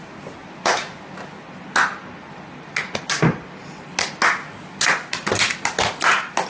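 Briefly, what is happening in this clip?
Hands clapping.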